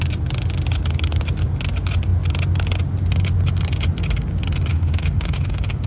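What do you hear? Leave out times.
A cicada stuck on its back buzzes and flutters its wings against concrete in irregular rapid bursts, trying to right itself.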